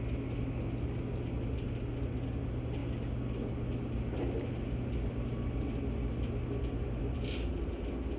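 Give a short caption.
JR Kyushu 783 Series electric train running, heard from inside the passenger car: a steady rumble from the wheels and rails.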